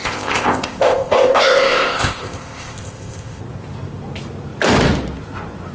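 Light clicks and clinks of plates and tableware being set on a table, then, about four and a half seconds in, one loud heavy thud of an apartment's front door.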